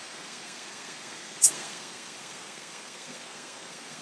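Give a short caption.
Steady, even outdoor hiss like distant rushing water or wind.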